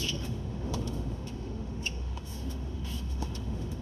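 Tennis ball being struck by rackets and bouncing on a hard court during a baseline rally: a few sharp pops about a second apart, the loudest about two seconds in, over a steady low rumble.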